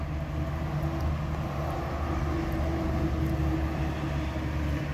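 An engine idling, a steady low drone that holds one pitch throughout.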